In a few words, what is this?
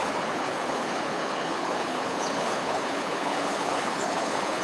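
animal calls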